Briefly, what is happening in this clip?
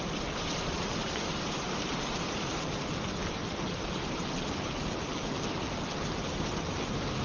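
Heavy rain pouring steadily on a tin roof, a dense even hiss.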